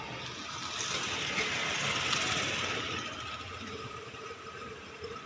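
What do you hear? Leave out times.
Outdoor traffic noise.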